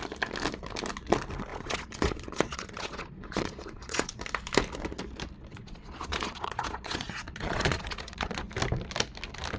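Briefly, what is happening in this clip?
Plastic packaging crinkling and rustling almost continuously as a boxed mechanical keyboard is unpacked.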